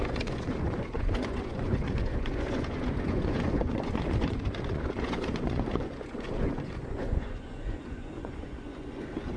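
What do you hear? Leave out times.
Mountain bike rolling over a rough dirt and stone trail.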